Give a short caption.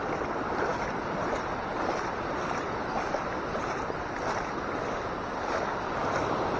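Steady rush of small waves breaking and washing in over a shallow sandy beach, with water moving right at the waterline.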